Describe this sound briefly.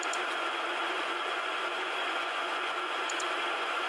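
Steady cabin noise of a jet airliner on the ground: an even hiss of air conditioning and idling engines, with a faint steady whine.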